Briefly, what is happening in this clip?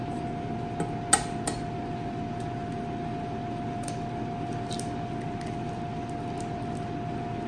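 Eggs tapped and cracked against the rim of a stainless steel saucepan.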